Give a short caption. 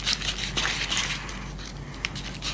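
Wooden stick stirring glittery glue slime in a plastic bowl just after activator was added, as it thickens into slime: faint, irregular sticky scraping with scattered small clicks against the bowl.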